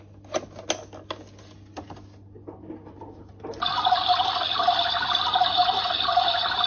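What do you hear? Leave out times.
Pink battery-powered toy washing machine: scattered clicks and taps of its plastic body and door being handled.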